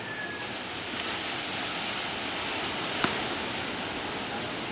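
Steady rush of sea surf breaking on a pebble shore, with a single sharp knock about three seconds in.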